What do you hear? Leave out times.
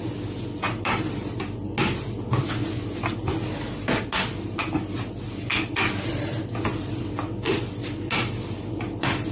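Rolling pin rolled back and forth over yeast dough on a floured worktop.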